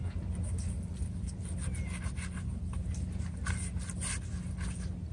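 Knife cutting and scraping fish on a plastic cutting board: a string of short clicks and scrapes, with a couple of brief falling squeaks near the start, over a steady low rumble.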